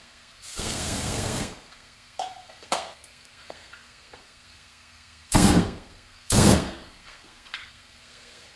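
Aerosol cans sprayed into an open flame. About half a second in, a one-second hiss of alcohol hairspray spraying and burning. After some light clicks, there are two short, louder bursts a second apart past the halfway mark as carburetor cleaner ignites.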